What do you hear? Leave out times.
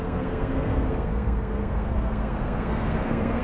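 Road traffic running steadily with a heavy low rumble.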